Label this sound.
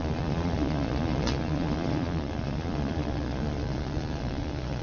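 car engine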